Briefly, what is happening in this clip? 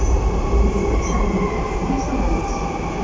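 Docklands Light Railway B07 Stock car heard from inside while running: a heavy rumble of wheels on track with thin whining and squealing tones above it. The noise gradually quietens as the train comes out of a tunnel into the open.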